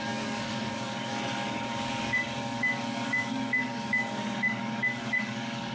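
Treadmill running with a steady electric hum. From about two seconds in, its console gives a run of about nine short, high beeps, roughly two a second, as its buttons are pressed to change the settings.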